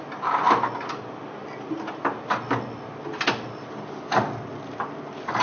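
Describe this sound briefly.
Scattered metal clicks and knocks as a rotary mug-printing jig is set onto its mounting rods inside a UV flatbed printer and fastened.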